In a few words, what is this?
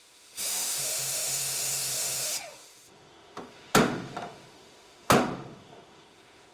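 wire wheel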